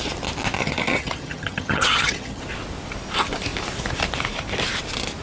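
Pages of a photo book being turned and handled: a quick run of paper rustles and clicks in the first second, a louder page swish about two seconds in, then a few softer rustles.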